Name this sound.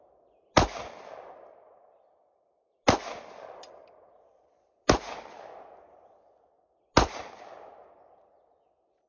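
bang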